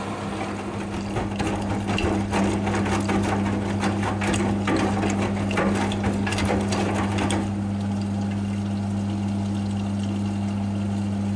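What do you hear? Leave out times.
AEG Lavamat 8000 Series front-loading washing machine tumbling a load of towels and socks in rinse water: sloshing and splashing with many small knocks as the drum turns, over a steady low hum.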